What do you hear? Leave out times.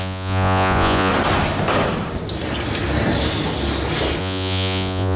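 Handheld shower sprayer running, water spraying onto a small dog's wet coat and splashing in a stainless-steel grooming tub.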